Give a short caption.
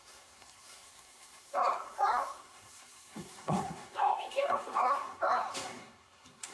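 A puppy yipping in short bursts.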